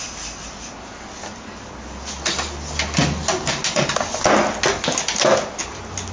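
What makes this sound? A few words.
toddler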